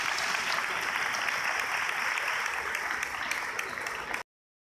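Audience and head-table panel applauding steadily, with many hands clapping at once. The applause cuts off suddenly near the end.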